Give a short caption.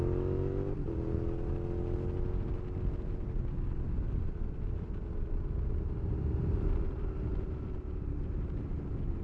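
2006 Suzuki SV650's 645 cc V-twin engine accelerating.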